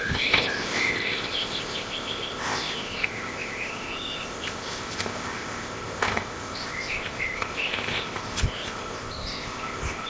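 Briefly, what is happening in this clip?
Small songbirds chirping and twittering.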